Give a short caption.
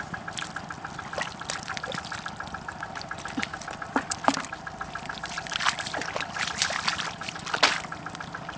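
Irregular splashing and squelching of hands and feet working in shallow muddy water, with many short sharp splashes, over a steady hum.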